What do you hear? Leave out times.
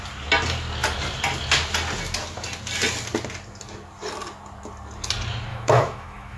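Small clicks and taps of a soldering iron and tools being handled at a bass speaker's voice coil while its lead wires are connected.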